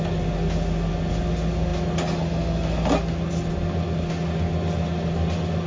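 Steady hum of a kitchen appliance's motor, with a plastic spatula scraping through cream sauce in a non-stick pan and knocking lightly against it twice.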